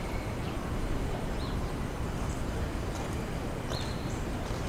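Outdoor background of low, steady rumbling noise with a few short, high bird chirps scattered through it.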